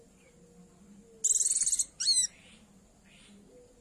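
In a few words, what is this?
white-eye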